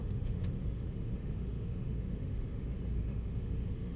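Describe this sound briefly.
Steady low rumble of a car driving along a road, engine and tyre noise heard from inside the cabin.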